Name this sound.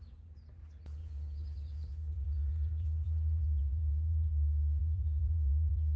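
birds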